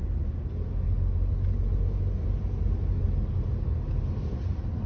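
Steady low rumble of a car driving slowly in traffic: road and engine noise from the moving vehicle, with a few faint clicks near the end.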